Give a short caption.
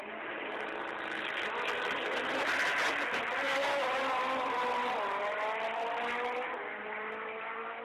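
Two drag-racing cars launching and accelerating down the strip, their engines loud.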